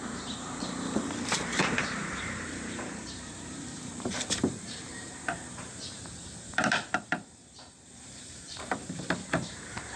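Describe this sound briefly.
Scattered sharp clicks and knocks, a dozen or so at irregular intervals, from hands working a pickup's plastic front grille loose from its retaining clips.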